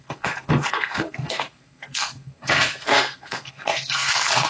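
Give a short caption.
A cardboard box of hockey trading cards being opened by hand and its foil packs handled: irregular rustling and crinkling of cardboard and wrappers, broken by short sharp clicks.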